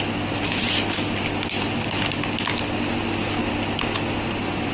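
Small plastic bag crinkling and clicking as a large chocolate cookie is pushed out of it and bitten into, with one sharper click a little under two seconds in.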